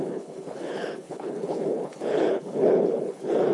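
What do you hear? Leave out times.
Hiker's heavy breathing close to the microphone while walking a trail.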